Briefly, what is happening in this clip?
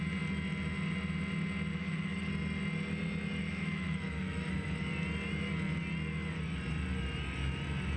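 DJI Phantom quadcopter's motors and propellers droning steadily while it hovers, recorded close up from the camera mounted on the drone; the pitch wavers slightly now and then as the motors adjust.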